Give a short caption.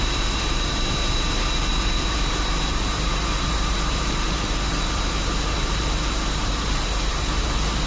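Steady hiss with several constant high-pitched whining tones and a faintly wavering lower tone, unchanging throughout.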